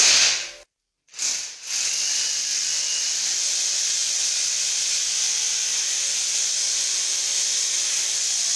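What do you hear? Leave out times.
A brief loud burst.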